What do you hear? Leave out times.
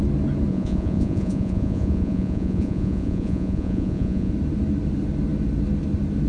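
Steady low drone inside the cabin of a Boeing 737-700 on the ground, unchanging throughout.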